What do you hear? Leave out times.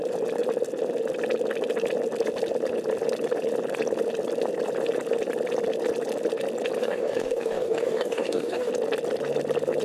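Kelle paça soup bubbling at the boil in a metal bowl: a steady bubbling with many small pops.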